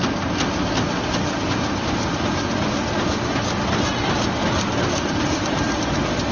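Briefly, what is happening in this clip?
Mitsubishi Diamond 3000 four-colour sheet-fed offset printing press running in production: a steady mechanical hum with a fast, even clatter.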